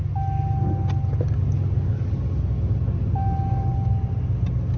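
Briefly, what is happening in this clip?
Pickup truck's engine idling with a steady low hum.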